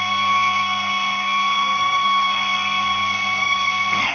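Electric food processor motor running at a steady high-pitched whine as it whips sponge-cake batter, then switched off about four seconds in, its pitch falling as it spins down.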